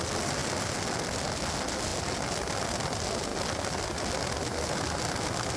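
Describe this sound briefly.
A vehicle engine running steadily under loud rushing noise, its hum drifting slowly in pitch.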